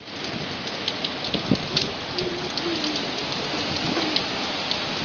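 Hurricane rain and wind: a dense, steady rush of heavy rain with many small sharp drop ticks, and faint wavering tones now and then.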